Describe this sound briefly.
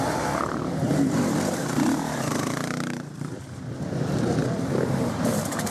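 Enduro dirt bike engines revving hard, rising and falling with the throttle as the bikes climb loose ground.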